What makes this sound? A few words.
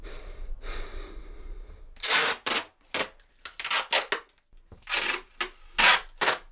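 breathing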